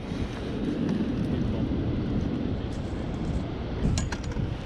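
Wind buffeting the microphone over rushing river water, a steady low rumble, with a few sharp clicks and knocks of handling just after the start and again about four seconds in.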